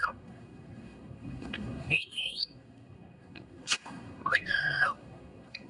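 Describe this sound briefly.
Indian ringneck parakeet calling.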